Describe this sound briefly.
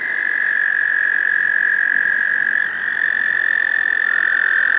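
Breeding chorus of American toads: many males giving long, steady high-pitched trills at slightly different pitches, overlapping so the sound never breaks.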